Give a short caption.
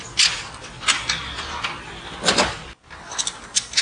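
Scattered light clicks and knocks of metal sword-hilt parts being handled and fitted together during reassembly.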